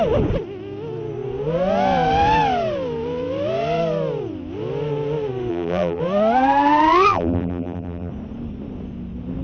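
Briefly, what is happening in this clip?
Six-inch FPV quadcopter's four brushless motors (Emax ECO II 2207 1900KV) spinning tri-blade props, whining with a pitch that rises and falls in quick swoops as the throttle is worked.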